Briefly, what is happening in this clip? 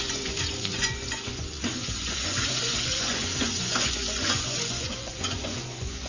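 Sliced onions hitting hot oil with whole spices in a metal pot.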